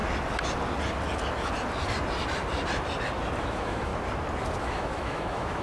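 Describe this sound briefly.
Hooded crow close to the microphone, calling quietly.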